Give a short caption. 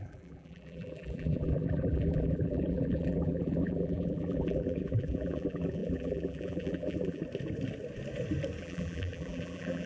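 Underwater rumble of moving water heard through a camera housing, dense and low, coming in long swells.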